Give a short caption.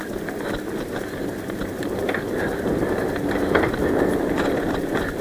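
Mountain bike rolling over a dry dirt and loose-gravel trail, heard from a camera on the handlebars: steady tyre noise with many small clicks, rattles and knocks as the bike goes over stones and bumps.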